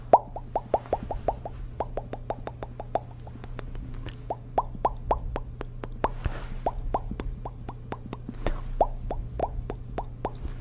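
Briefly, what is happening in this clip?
Close-miked ASMR mouth sounds.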